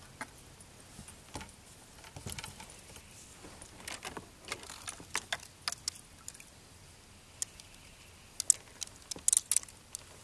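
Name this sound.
fishing tackle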